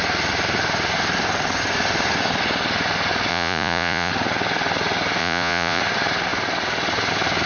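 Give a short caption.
Airbus EC145 T2 helicopter running steadily on the ground, its twin turboshaft engines and rotors making a constant whine and rush.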